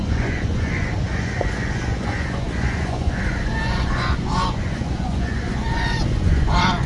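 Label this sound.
goose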